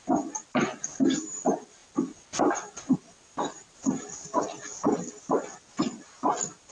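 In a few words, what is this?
exercise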